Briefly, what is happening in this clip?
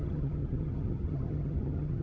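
Steady low rumble of a Boeing 767-300ER's cabin in flight on approach: engine and airflow noise heard from a window seat, even and unbroken.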